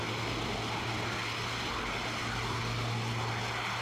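Airbus A400M's four turboprop engines with eight-bladed propellers running: a steady low propeller drone over a broad, even rushing noise.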